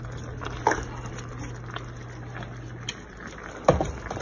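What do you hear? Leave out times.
Risotto simmering in a pan.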